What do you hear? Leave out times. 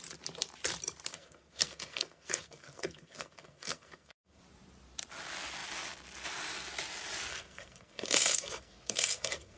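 Slime being squeezed, kneaded and pressed by hand: irregular runs of sticky crackles and sharp pops as trapped air bursts.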